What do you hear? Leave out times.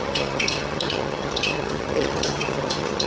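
Pancha phutana spices and dried leaves crackling and sizzling in hot ghee in the bottom of a pressure cooker.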